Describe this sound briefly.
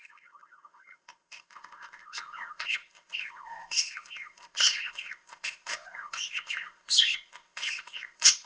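Budgerigars chattering: a continuous warbling of short chirps with sharp, louder squawks scattered through it.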